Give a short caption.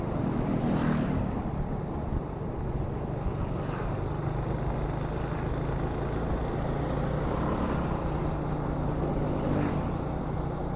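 Honda ADV150 scooter's single-cylinder engine running under way, with a steady rush of wind and road noise.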